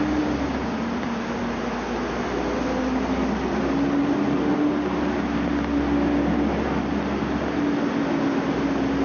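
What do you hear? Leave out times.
Heavy rain falling steadily on a city street.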